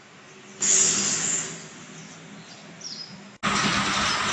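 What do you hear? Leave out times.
Birds chirping outdoors over street background noise.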